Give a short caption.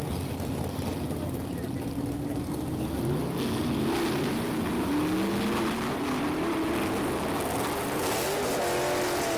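Several gasser drag cars' engines idling and blipping the throttle in the staging lanes.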